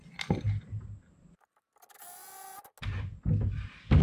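Wood handling with a sharp knock about half a second in, then a steady whir of about a second from a cordless screw gun driving a screw, fastening a new leg board to a plywood bed frame.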